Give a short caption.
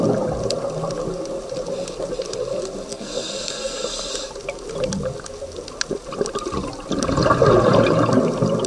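Scuba diver breathing through a regulator underwater: a short hiss on each inhale.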